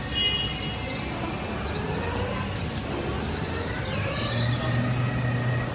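Walk-behind electric pallet stacker driving across a concrete floor: the electric drive motor whines steadily as the wheels roll, with a low hum that comes in for a second or two near the end.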